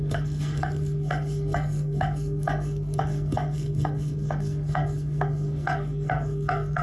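Large kitchen knife cutting through a baked semolina cake in a glass baking dish, the blade knocking against the glass about twice a second, each knock with a short ring. A steady low hum runs underneath.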